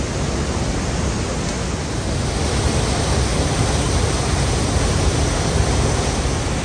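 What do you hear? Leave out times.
Whitewater of the Great Falls of the Potomac.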